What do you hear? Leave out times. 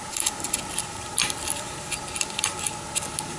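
Small, irregular metal clicks and scrapes of a hook pick and tension wrench working the pin tumblers of a Chateau C970 disc padlock.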